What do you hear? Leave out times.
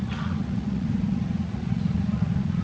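A steady, low engine hum with a fine, even pulse.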